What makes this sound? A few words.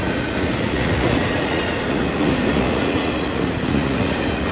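freight train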